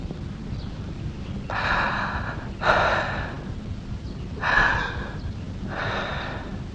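A person breathing heavily in and out, slow deep breaths in pairs of inhale and exhale, the loudest about two and a half and four and a half seconds in, over a steady low hum.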